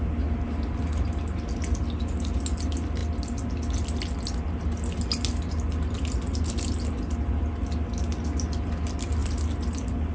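Water poured from a plastic watering can, splashing off a hand onto loose potting mix in a plastic pot. It is an irregular patter of small splashes and drips that starts about half a second in.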